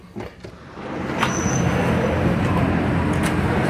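Steady outdoor port noise swelling in as the balcony door of a cruise ship cabin opens: a broad rush over a low hum, with a click about one and a half seconds in and another near the end.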